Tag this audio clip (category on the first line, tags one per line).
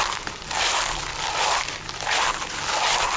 Sound effects > Natural elements and explosions
footsteps
grass
step
steps
walk
walking